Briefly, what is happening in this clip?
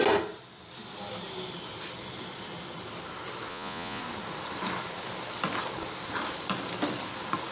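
A pot of saag (mustard and other greens) cooking down on a gas stove while being stirred with a spoon: a steady sizzling hiss with scattered small pops and scrapes.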